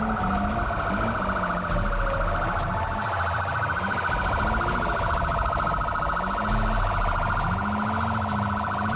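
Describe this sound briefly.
Loud emergency vehicle sirens, more than one sounding at once, with wailing tones that rise and fall.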